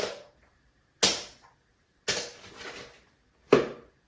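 Lip gloss tubes and other small items being handled and dropped into a bag: four sharp clacks about a second apart, the last the loudest.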